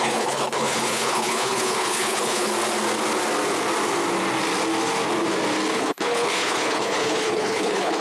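A pack of stock cars racing, several engines running at once with their pitches wavering up and down as they circle the track.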